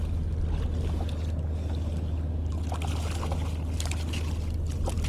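Steady low hum under a wash of wind and water noise around a fishing kayak while a hooked fish is reeled in, with a few faint splashes in the second half as the fish nears the surface.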